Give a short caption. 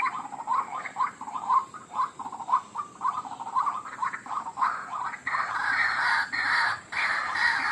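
White-breasted waterhen (ruak-ruak) calls from a bird-lure recording.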